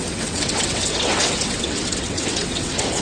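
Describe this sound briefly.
Meat sizzling on an open electric contact grill, a steady crackle with many small pops throughout.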